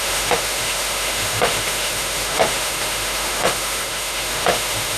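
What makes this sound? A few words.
knife chopping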